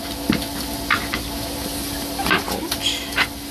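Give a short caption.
A kitchen knife knocking and tapping on a plastic cutting board as apples are cut into pieces: several sharp taps at uneven spacing.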